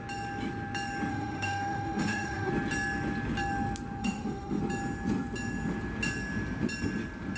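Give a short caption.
Southern Pacific 3100 diesel locomotive passing with its engine running.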